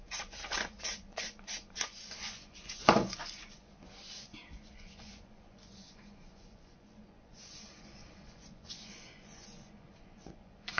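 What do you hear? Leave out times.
Foam ink blending tool rubbed in quick, repeated scratchy strokes along the edges of a sheet of paper, inking them.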